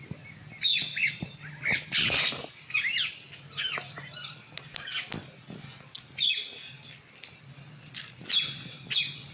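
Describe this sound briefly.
Parrots calling from a tree canopy: short, harsh screeching calls in repeated clusters. Two sharp clicks cut through.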